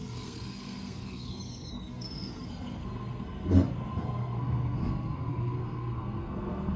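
Electric suburban train pulling out of a station and accelerating, its traction motors whining in several tones that climb steadily in pitch. A hiss sounds at the start, and a single clunk comes about halfway through.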